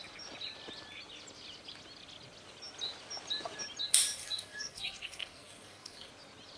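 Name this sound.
scissors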